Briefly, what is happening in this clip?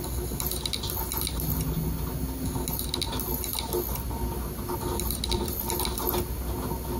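Opened 1.8-inch hard drive of an iPod Classic 6th generation 120 GB, its read/write head seeking.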